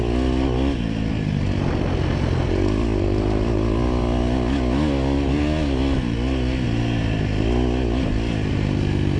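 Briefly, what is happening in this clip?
Dirt bike engine heard close up from the rider's position, revving up and dropping back over and over as it is ridden hard around a motocross track.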